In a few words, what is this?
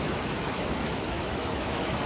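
waterfall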